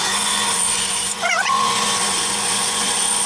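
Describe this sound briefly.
Large bandsaw running with no load, a steady quiet hum, while the wood is lined up for a cut.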